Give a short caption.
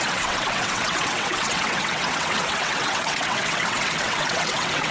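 Babbling brook.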